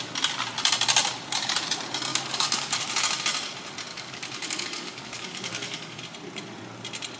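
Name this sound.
clicking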